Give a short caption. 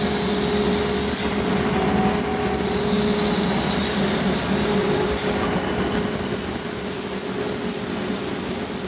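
GT6/12 steel wire straightening and cutting machine running: a loud, steady mechanical hum with a high hiss over it.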